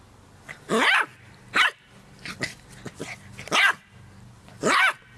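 A puppy giving short, high yapping barks, five in all, the last one longer and more drawn out near the end.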